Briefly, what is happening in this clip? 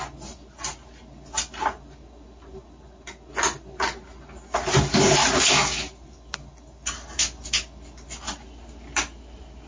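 A young raccoon scrabbling about in a bathtub: scattered scrapes, taps and knocks of claws and a plastic ring against the tub.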